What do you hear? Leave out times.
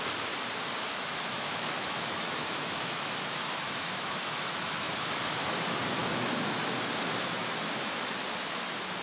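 SoftCare rollover car-wash gantry running over a car: a steady hiss of water spray and spinning brushes.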